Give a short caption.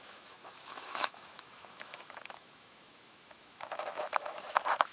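Rustling and crackling handling noise from a rubber-gloved hand moving a pummelo in its plastic mesh bag against a plastic ruler, with a few sharp clicks.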